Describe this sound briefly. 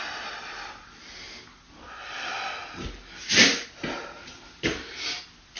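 A man's heavy, effortful breathing during a bodyweight core exercise.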